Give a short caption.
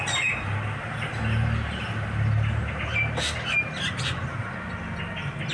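Birds chirping in short scattered calls, with occasional sharp clicks and a low background rumble.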